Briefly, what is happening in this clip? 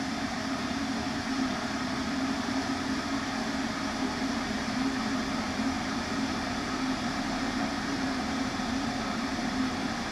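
Kettle heating water, a loud steady rushing noise with a low hum under it.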